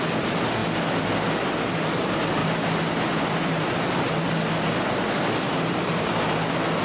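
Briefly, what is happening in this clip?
Steady, loud mechanical din of a running Tyrannosaurus waste-shredding line, with shredders, conveyors and air ducting all running together. A steady low hum runs under an even wash of noise.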